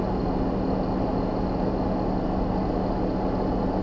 Sound effects > Objects / House appliances
portable AC unit contact mic
I recording of the portable ac in my house using a Metal Marshmallow Pro
ac, appliance, contact, industrial